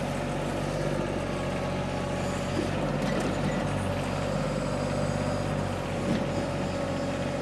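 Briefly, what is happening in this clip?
Kymron XH26D mini excavator's diesel engine running steadily under digging load, with a steady whine over it. A few small knocks and crackles come through as the bucket works root-filled ground.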